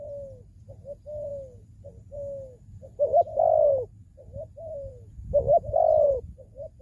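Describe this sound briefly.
Spotted dove (cu gáy) cooing, a decoy bird calling over and over in phrases of several short coos, with brief pauses between phrases.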